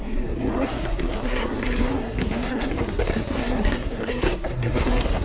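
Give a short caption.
Mountain bike riding down a dirt trail: knobby tyres rolling over dirt and roots, with chain and frame clattering over the bumps and wind rumbling on the helmet camera's microphone.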